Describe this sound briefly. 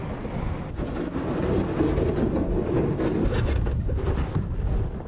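Aluminum boat hull scraping and grinding over gravel as it is pushed off the shore, with a low rumble and a run of knocks and thuds on the metal hull as someone climbs aboard.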